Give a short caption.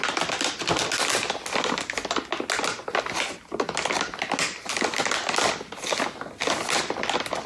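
Plastic snack bag crinkling and crackling irregularly as hands squeeze and work it.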